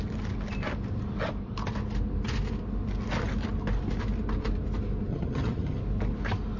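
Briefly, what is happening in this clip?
Bottled drinks being stocked into a store cooler.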